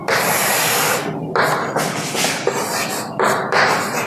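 Chalk writing on a chalkboard: about six sharp taps as the chalk strikes the board, each followed by a scratchy stroke.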